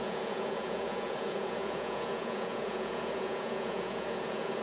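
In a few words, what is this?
airbrush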